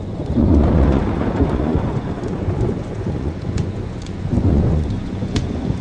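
Thunder rumbling in two heavy rolls, the first about half a second in and a second one near five seconds, over the steady hiss of rain.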